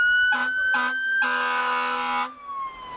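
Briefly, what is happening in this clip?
Fire engine siren wailing: the tone rises, holds high, falls slowly and rises again.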